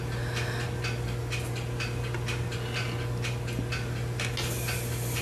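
Rubber-nubbed grooming glove rubbing over a cat's fur: soft, irregular clicks several times a second, and a brushing rustle over the last second and a half, above a steady low hum.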